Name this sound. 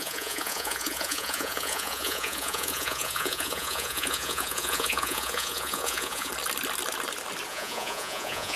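running water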